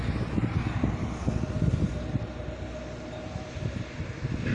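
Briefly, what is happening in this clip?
Custom 8-inch car subwoofer playing deep bass, heard from outside the car, with short rattles from the car's body.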